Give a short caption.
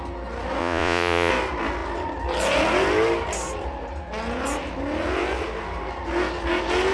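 Ford Mustang doing donuts.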